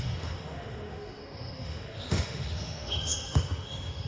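A volleyball is struck twice, with sharp hits a little over a second apart, the second the louder. Short high squeaks from sneakers on the hardwood court come around the second hit.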